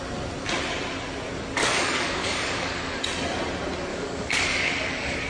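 Hockey play echoing around a rink: a string of sharp cracks and scrapes from sticks, puck, skates and boards, about five in a few seconds, each ringing on briefly. The loudest comes about two seconds in, and one a little past three seconds has a short metallic ping.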